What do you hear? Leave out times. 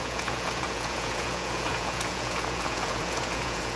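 Water boiling with ramen noodles in a Jetboil MiniMo cooking cup, bubbling steadily, with a few faint light clinks of a metal fork stirring in the pot.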